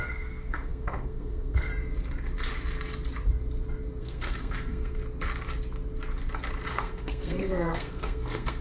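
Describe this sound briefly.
Kitchen scissors snipping through a plastic-wrapped pack of raw bacon, with the plastic crinkling and scattered clicks and knocks of handling, over a steady low hum.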